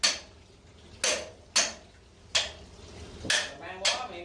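Hammer blows on metal, about six irregular strikes, each ringing briefly.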